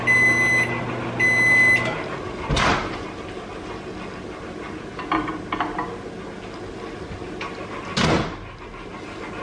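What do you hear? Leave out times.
Microwave oven running with a steady low hum.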